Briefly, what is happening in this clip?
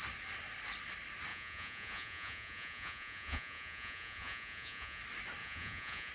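Black redstart nestlings begging.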